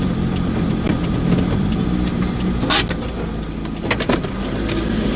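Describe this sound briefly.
Steady low hum of a running motor vehicle engine over street noise.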